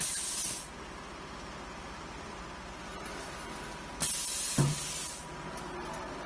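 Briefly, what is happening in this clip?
Pneumatic heat press cycling.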